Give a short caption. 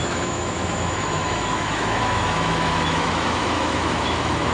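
Diesel engine of an Isuzu Elf truck labouring up a steep gravel incline. It grows steadily louder as the truck approaches and passes close by.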